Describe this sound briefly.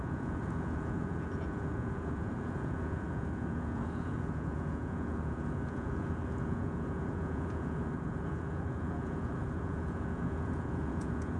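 Steady cabin drone of an Airbus A320-214 in flight, heard from a window seat beside the wing: the hum of its CFM56-5B turbofan engines, with a few steady tones over the even rush of airflow.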